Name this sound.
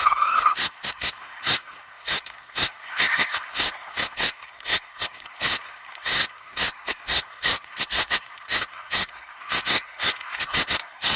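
sewing machine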